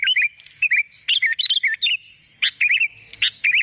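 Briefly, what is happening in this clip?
Sooty-headed bulbul (kutilang) singing hard: a dense, almost unbroken stream of short bubbling whistles and chirps, phrase after phrase with only brief gaps.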